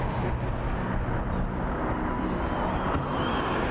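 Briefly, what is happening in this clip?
Steady outdoor rumble of road traffic mixed with wind on the microphone.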